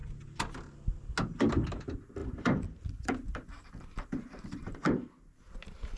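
Jeep Wrangler hood being lowered and its rubber hood latches hooked shut: a string of sharp clacks and knocks, the loudest about halfway through and again near the end.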